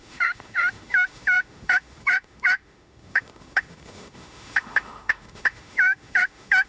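Turkey call sounding series of hen yelps, short rising-and-falling notes at about three a second. A first run is followed by a few scattered yelps, then a second run near the end, to coax a gobbler across the field.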